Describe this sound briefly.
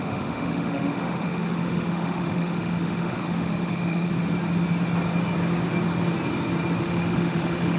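Electric S-Bahn train standing at an underground station platform.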